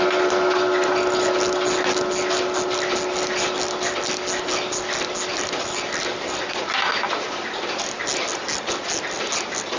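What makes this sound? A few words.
watch movement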